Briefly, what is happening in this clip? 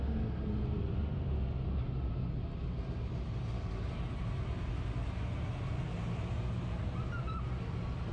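A vehicle engine running steadily with a low rumble, heard from inside the vehicle's open, mesh-sided cage.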